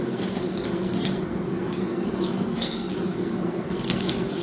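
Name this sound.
pizza cutter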